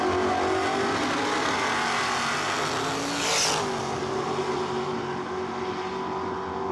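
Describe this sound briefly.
Drag racing cars, a rear-engine dragster and a red door car, launching off the starting line at full throttle.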